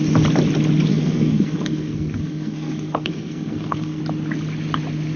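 A boat motor humming steadily at a low, even pitch, with a few faint light clicks scattered through.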